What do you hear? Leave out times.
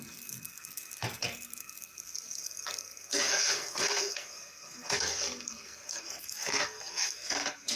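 Slotted spatula scraping and knocking against a non-stick frying pan as a stuffed flatbread is pressed and turned in it, over a faint sizzle of the bread frying.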